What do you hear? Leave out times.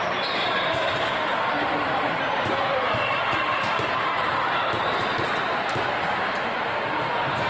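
Din of a large indoor volleyball hall: a volleyball being struck and bouncing on the court, shoes squeaking on the sport floor, and players and spectators calling out, all echoing. Short high tones cut through a few times.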